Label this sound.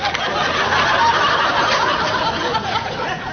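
audience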